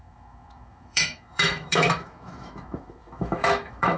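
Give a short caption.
Chrome headlight bezel clinking and knocking against the glass lens and metal housing of a Graham headlight as it is set into place by hand.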